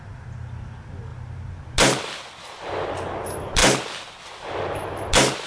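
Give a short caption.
300 Blackout AR-style pistol firing subsonic rounds.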